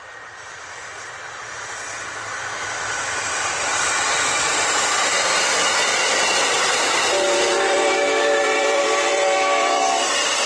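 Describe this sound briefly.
Amtrak passenger train led by a GE P42DC diesel locomotive approaching and passing close by, with bilevel cars.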